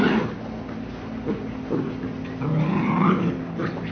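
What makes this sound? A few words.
dog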